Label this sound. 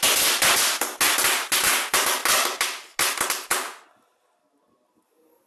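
firecracker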